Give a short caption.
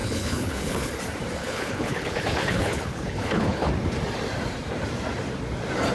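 Container freight train wagons rolling past close by: a loud, steady rumble with rapid clickety-clack of the wheels over the rail joints.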